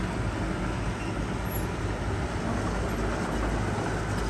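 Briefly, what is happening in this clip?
Heavy diesel earthmoving machinery running steadily under load, a constant low rumble with a few scattered sharp clicks.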